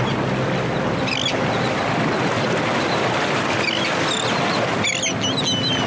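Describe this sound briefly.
Steady rush of water and wind with a few short, high gull calls.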